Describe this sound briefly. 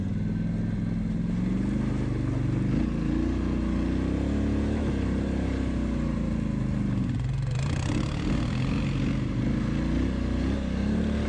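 2019 Polaris Sportsman XP 1000 ATV's twin-cylinder engine running under way, its pitch rising and falling as the throttle is worked.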